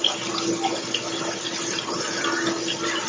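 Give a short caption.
Breaded chopped steak patties shallow-frying in oil: a faint, steady sizzle with small crackles and pops.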